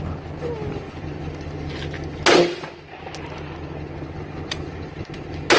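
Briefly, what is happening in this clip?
Rifle shots fired across an open field, each with a short echo.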